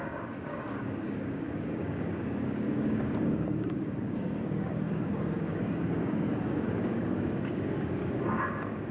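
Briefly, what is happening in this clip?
A fire engine's motor running at high revs to drive its water pump, a loud steady drone.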